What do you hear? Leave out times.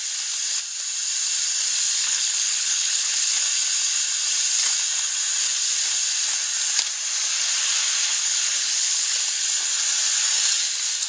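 Steady hiss of air through a pneumatic vacuum suction-cup rig, with its cups holding a foil pouch open, and a few faint clicks from handling along the way.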